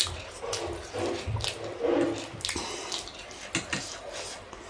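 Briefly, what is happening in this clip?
Close-miked chewing of soft idli soaked in sambhar, with many small wet mouth clicks and smacks.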